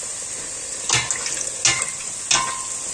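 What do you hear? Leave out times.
Langos dough deep-frying in a pot of hot sunflower oil, a steady sizzle.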